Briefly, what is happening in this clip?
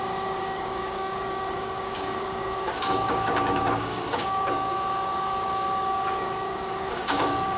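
1973 Warner & Swasey #5 ram-type turret lathe running under power: a steady machine whine of several fixed tones, broken by sharp clunks as the controls are worked.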